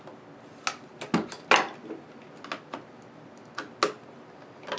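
Cast plastic raygun body being flexed and pried apart by hand: a run of irregular sharp clicks and knocks, the loudest about two seconds in, as the glued body halves, softened with a heat gun, start cracking apart.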